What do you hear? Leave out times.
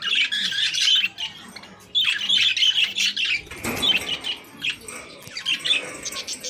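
Budgerigars chattering and warbling almost without pause, a busy stream of high chirps, squeaks and squawks with only brief gaps. A few dull knocks come through among the calls.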